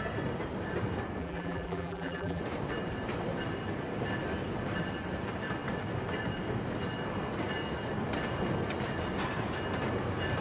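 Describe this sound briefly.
GO Transit bilevel passenger coaches rolling slowly past, their steel wheels squealing against the rails in steady high-pitched tones over the rumble of wheels on track, growing gradually louder.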